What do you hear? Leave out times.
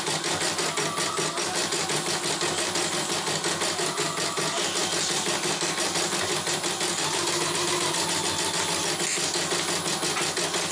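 CNY E900 embroidery machine stitching a test design, its needle running in a fast, even rhythm, running smoothly.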